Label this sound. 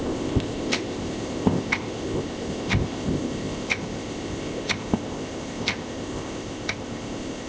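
ticking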